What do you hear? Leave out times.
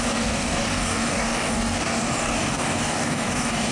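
Freight train rolling past: a steady heavy rumble of boxcars and hoppers on the rails.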